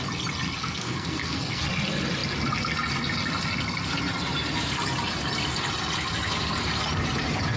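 A steady trickle of water running into the aquarium tanks, with a low rumble near the end.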